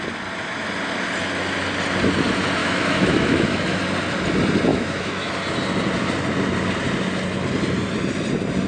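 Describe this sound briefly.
Kubota DC70 rice combine harvester running as it cuts rice: steady engine and threshing-machinery noise.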